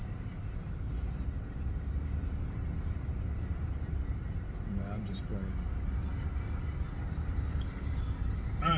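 Steady low rumble of road and engine noise inside the cabin of a moving 2012 Honda Civic. A short vocal sound from a man comes about five seconds in, and speech starts again just before the end.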